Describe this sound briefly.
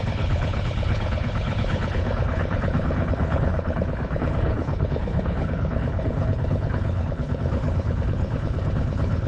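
Small fishing boat's motor running steadily at a low, even hum.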